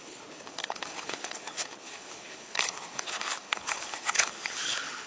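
Close rustling and crackling with scattered sharp clicks, starting about a second in and getting busier and louder in the second half: handling noise from the camera being picked up and moved about.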